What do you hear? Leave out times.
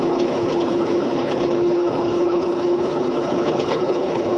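7¼-inch gauge miniature mining locomotive running along its track with a steady hum and the sound of its wheels on the rails.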